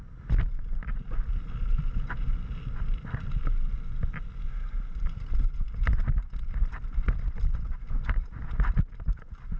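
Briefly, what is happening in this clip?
Wind buffeting the microphone of a camera riding on a mountain bike descending a rough trail, under a constant clatter of knocks and rattles as the tyres and bike hit rocks and roots.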